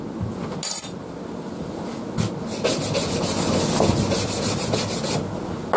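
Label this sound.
blade scraping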